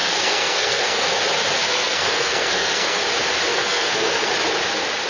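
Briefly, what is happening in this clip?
O-gauge model trains running on three-rail track: a steady, loud rushing hiss of rolling wheels and the steam-locomotive sound system of an MTH Santa Fe 4-8-4 Northern.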